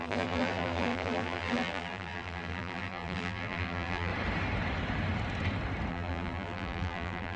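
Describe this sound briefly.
Passenger coaches of an express train passing at speed: rapid clickety-clack of the wheels over the rail joints.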